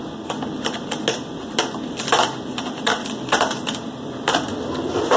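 Cat's claws catching and scraping on a sisal-rope scratching post, an irregular run of short scratchy clicks, a few a second.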